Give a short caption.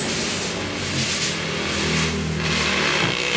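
An engine running.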